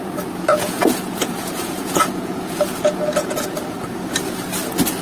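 Scattered small clicks and knocks of a precision screwdriver working the screw of a plastic cookware handle, the handle knocking in the hand, with the loudest knock a little under a second in and fainter ticks after.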